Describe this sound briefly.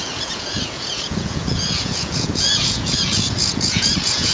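A colony of terns calling.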